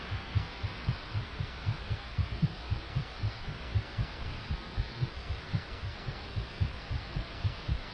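A woman's heartbeat beating fast, a steady run of low pulses several times a second over a constant background hiss. It was recorded while she was sick and had taken cough medicine.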